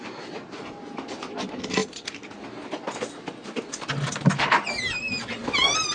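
Footsteps and handling noise from a hand-held camera being carried through a house and out a door, with many small clicks and rustles. Near the end come a few high, wavering squeaks, then a sharp knock.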